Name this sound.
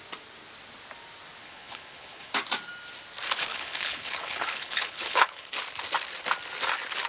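rustling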